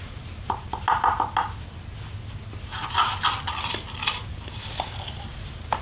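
A metal spoon stirring and scraping flock powder in a small jar, faint: two runs of quick clinks and scrapes, then a couple of single taps as the spoon scoops out powder.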